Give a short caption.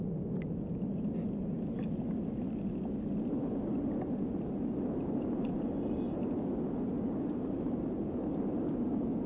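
Underwater sound picked up by a camera on a speargun: a steady low rush of water.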